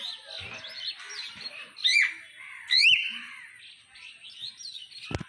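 Hill myna giving two loud, rising whistled calls about one and a half and two and a half seconds in, and another near the end, over steady background twittering. A couple of sharp knocks come just before the end.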